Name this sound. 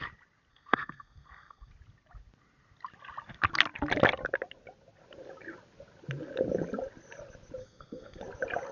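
underwater water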